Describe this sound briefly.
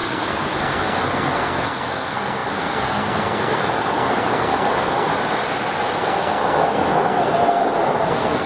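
Street traffic on a rain-wet boulevard: a steady hiss of tyres on the wet road mixed with trams rolling along the rails, with faint whines that rise and fall now and then.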